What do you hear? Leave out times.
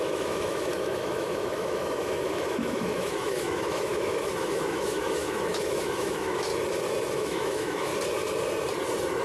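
Gas wok burner roaring steadily under a street-stall wok, with scattered light clicks of a metal spatula or ladle against the wok.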